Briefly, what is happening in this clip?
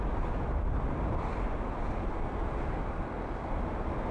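Steady wind rushing over the microphone and road noise from a Honda Vario 125 scooter riding at a constant pace, its engine running underneath.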